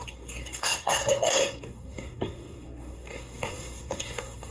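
Kitchen dishes clattering: a plastic mixing bowl and utensils knocking and scraping on a wooden butcher-block counter, a cluster of knocks in the first second and a half, then only a few faint clicks.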